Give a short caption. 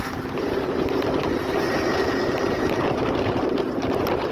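Street ride on a Lime electric scooter.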